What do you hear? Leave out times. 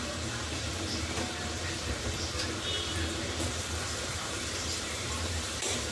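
Pans of food simmering and sizzling on a stovetop, a steady sizzle.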